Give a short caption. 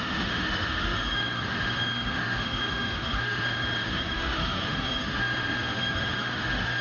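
Gloster Meteor's Rolls-Royce Derwent turbojets running on the ground, a steady roar with a high whine.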